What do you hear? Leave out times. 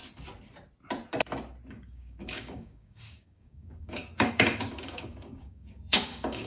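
Socket ratchet wrench clicking in fast runs as the bolts of the radiator's upper U-shaped clamp are tightened down.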